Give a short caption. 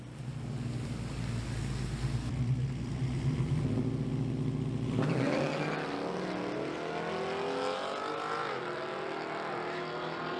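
Drag-racing cars launching and accelerating hard down the strip, engines revving up and dropping back at each gear change.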